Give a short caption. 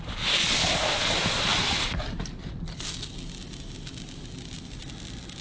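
A shop towel rubbing and wiping along the oiled steel cutting edge of a snow plow, in quick repeated strokes.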